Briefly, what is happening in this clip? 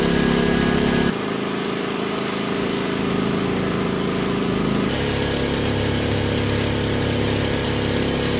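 Pulsar GX400BN dual-fuel generator engine running steadily, heard from about 23 feet, in short takes that change abruptly.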